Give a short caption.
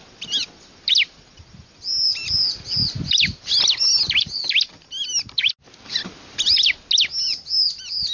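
Bar-winged prinia (ciblek) singing.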